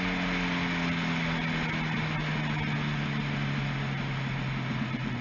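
Honda CBR1000RR's inline-four engine decelerating, its revs falling steadily, with wind rushing over the microphone.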